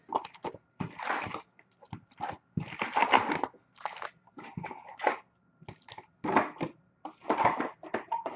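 An Upper Deck hockey card box being torn open by hand and its foil-wrapped packs pulled out and stacked. The result is an irregular run of crinkling and crackling from foil wrappers and cardboard.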